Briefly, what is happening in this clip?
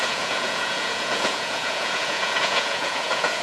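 Diesel locomotive and passenger coaches passing.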